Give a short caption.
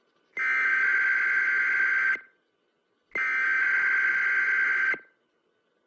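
Emergency-broadcast-style alert tones.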